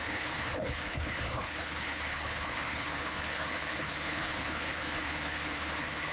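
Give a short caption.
Steady hiss and electrical hum of control-room equipment and its open audio line, with faint steady tones.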